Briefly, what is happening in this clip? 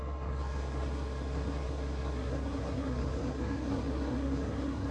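Log truck's diesel engine running while parked.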